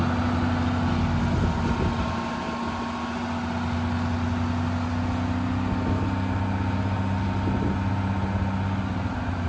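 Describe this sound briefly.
Heavy diesel truck reversing.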